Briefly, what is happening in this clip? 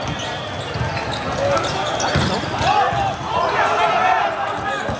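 Volleyball play in a big hall: players shouting calls over a babble of voices from the surrounding courts, with repeated sharp slaps and thuds of volleyballs being hit and bouncing on the court.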